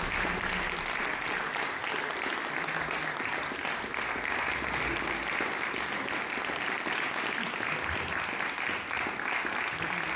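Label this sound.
applause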